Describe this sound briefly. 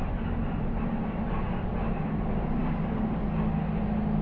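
City bus engine and tyre/road noise heard from inside the driver's cab while driving, a steady low drone that shifts in pitch a couple of times as the bus changes speed.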